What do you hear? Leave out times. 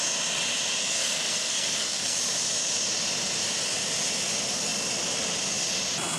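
Boeing 737-800 taxiing with its CFM56-7B turbofan engines at low power.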